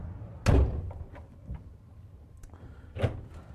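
The hinged panel of a motorhome's emergency egress window is shut with one loud thud about half a second in. A softer knock follows near the end as a wooden wardrobe cabinet door is opened.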